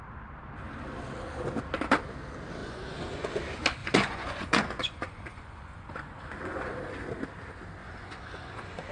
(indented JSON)
{
  "title": "Krupp-Park, Berthold-Beitz-Boulevard, Essen, Deutschland - essen, thyssen-krupp park, scater playground",
  "date": "2014-04-19 15:50:00",
  "description": "Im neu eingerichteten Thyssen-Krupp Park an einem Platz für Scater. Der Klang von zwei Jugendlichen die Sprünge üben. Im Hintergrund Fahrzeuggeräusche.\nInside the new constructed Thyssen-Krupp park at a playground for scater. The sound of two boys rehearsing jumps. In the distance motor traffic.\nProjekt - Stadtklang//: Hörorte - topographic field recordings and social ambiences",
  "latitude": "51.46",
  "longitude": "6.99",
  "altitude": "54",
  "timezone": "Europe/Berlin"
}